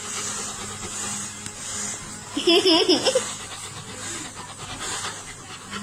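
A dog's short vocal burst, under a second long, about two and a half seconds in: a pulsing sound whose pitch wavers up and down.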